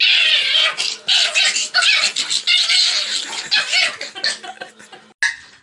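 Cat vocalizing in a run of harsh, uneven bursts that stop about a second before the end.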